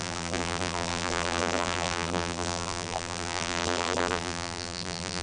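Gentle surf washing on a sandy beach, a soft wash of noise that swells a little in the middle and most strongly about four seconds in.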